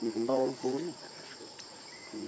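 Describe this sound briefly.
Steady, high-pitched insect drone, with a few short calls now and then.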